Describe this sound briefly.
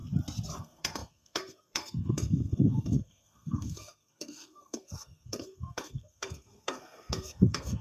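A steel ladle and spatula scraping and clinking against a wok while stirring onion, garlic and green chilli frying in oil, with many sharp clinks and a faint sizzle underneath.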